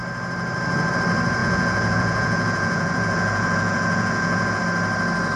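Small cue lathe running with a steady motor whine while a microfiber cloth with polishing compound is held against the spinning ferrule and tip. The sound grows louder over the first second, then holds steady.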